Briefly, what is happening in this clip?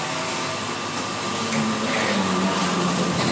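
Small drum coffee roaster running, its cooling-tray fan and stirring arms turning over a freshly roasted batch of beans: a steady machine hum with a thin steady whine.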